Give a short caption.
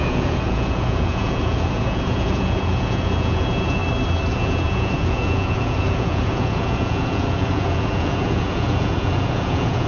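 Bristol VR double-decker bus under way with its Leyland 501 diesel engine running, heard from inside the passenger saloon as a steady drone with a faint high whine that rises slowly.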